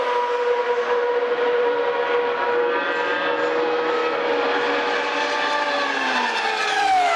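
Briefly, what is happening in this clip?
Ferrari 333 SP race cars' V12 engines running hard as they pass, the pitch gliding down several times as the cars go by. The sound jumps abruptly a few times.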